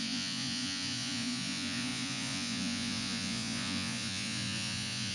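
Pulling tractor's engine running at full power under load as it drags the weight-transfer sled, holding a steady pitch.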